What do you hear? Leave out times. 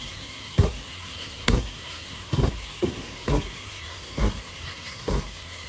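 Breville Barista Touch steam wand automatically frothing milk in a stainless steel jug.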